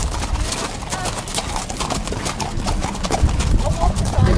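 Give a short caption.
Several horses walking past on a muddy track, their hooves clopping in an irregular stream of knocks.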